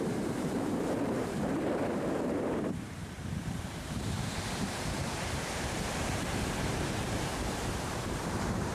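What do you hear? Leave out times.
Surf breaking on the beach, with wind buffeting the microphone.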